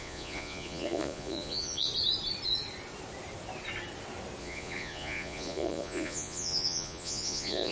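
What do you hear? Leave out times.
Many birds calling: high chirps and short phrases from small birds.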